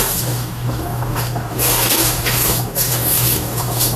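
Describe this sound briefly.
Gloved fingers tapping and pressing rhinestones onto an epoxy-coated tumbler: scattered light taps and clicks, a few sharper ones, over a faint steady low hum.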